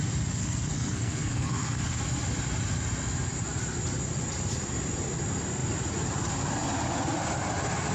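Steady outdoor background noise with a low rumble and a constant thin high-pitched whine, with no clear single event.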